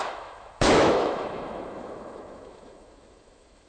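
A 9 mm blank pistol fires a bird-scarer (Vogelschreck) cartridge: a sharp shot, then a moment later a very loud bang as the cartridge bursts in the air, its echo rolling away over a second or so.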